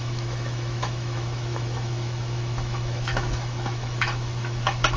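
Small scattered clicks and light metal taps of a screwdriver and the long stock screw being worked out of an airsoft Thompson's stock, sparse at first and busier over the last two seconds, over a steady low hum.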